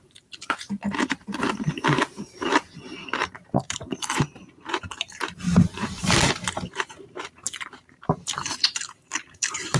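A person chewing a mouthful of buffalo chicken cheese dip close to the microphone, with many small irregular wet mouth clicks and chewing noises, loudest a little past halfway.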